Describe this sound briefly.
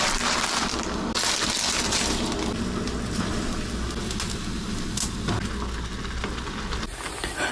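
Chopsticks chipping and scraping ice out of a frozen aluminium mess tin: sharp clicks and cracking knocks.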